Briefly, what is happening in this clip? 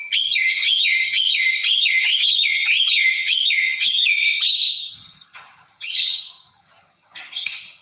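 Javan myna chattering.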